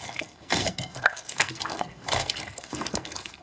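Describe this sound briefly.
Hands squeezing and kneading a large mass of glossy slime, with wet squelches and many small sticky pops and crackles.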